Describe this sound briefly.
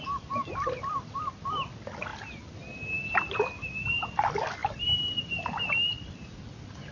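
Wading through knee-deep floodwater.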